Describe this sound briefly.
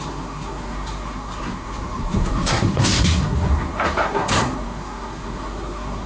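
A cat moving about.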